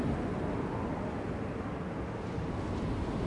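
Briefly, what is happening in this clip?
Sea surf washing onto a sandy beach, with wind.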